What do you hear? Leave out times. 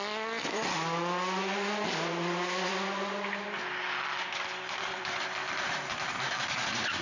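Rally cars taking a corner one after another, engines revving hard and rising through the gears, with sharp cracks at the shifts. Engine notes ease off for the bend and tyre squeal comes in.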